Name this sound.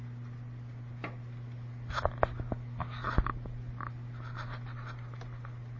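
handling noise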